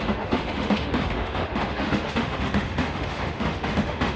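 Passenger train coaches rolling past, wheels clacking over the rail joints in a rapid run of clicks over a steady rumble.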